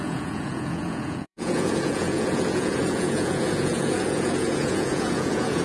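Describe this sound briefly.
Tractor-driven wheat thresher running steadily, its drum and V-belt drive turned by the tractor's PTO shaft.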